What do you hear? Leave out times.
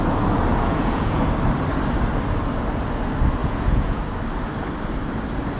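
City street ambience: a steady wash of road traffic noise.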